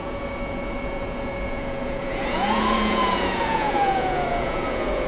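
Apple Xserve G5's cooling fans at power-on: over a steady fan whine, the fans surge up about two and a half seconds in with a rush of air and a quickly rising whine, then slowly wind back down in pitch.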